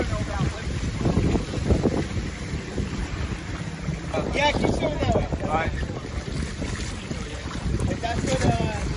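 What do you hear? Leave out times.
Wind buffeting the microphone over choppy water.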